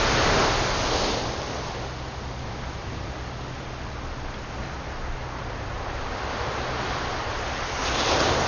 后沃海濱公園, Beigan Township - Sound of the waves
Sound of the waves, Very hot weather, Nearby road under construction
Zoom H6 XY